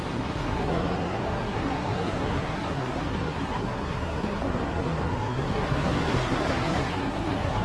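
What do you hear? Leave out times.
Low surf breaking and washing up a sandy beach.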